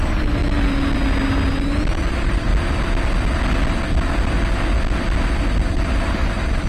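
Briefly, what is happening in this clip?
Electric motor and pusher propeller of a Bixler RC foam plane running steadily in flight.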